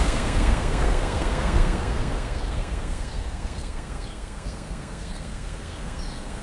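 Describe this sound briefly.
Steady wash of wind and sea noise with a low rumble, and light rustling as a nylon fishing net is handled.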